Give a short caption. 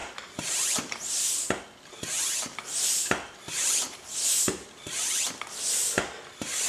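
High-pressure airgun hand pump being stroked steadily, building pressure in the air cylinder of an air-over-hydraulic pressure multiplier.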